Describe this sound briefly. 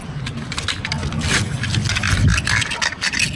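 Small die-cast metal toy cars clicking and scraping against each other and on wet concrete as they are handled and set down, many quick irregular clicks, with some water splashing and dripping.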